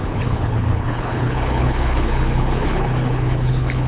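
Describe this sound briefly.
Fingers picking at a crisp fried mujair fish, with small scattered clicks and crackles.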